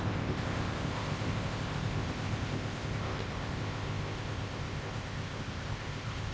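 Steady rushing noise of ocean surf breaking.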